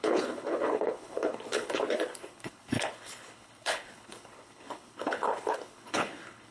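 Irregular small clicks and scrapes of hands handling a plastic computer keyboard and the small screws just taken out of its back case.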